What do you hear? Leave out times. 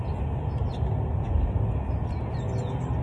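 Outdoor street ambience.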